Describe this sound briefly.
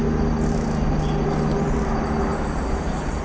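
A cricket trilling steadily on one high note.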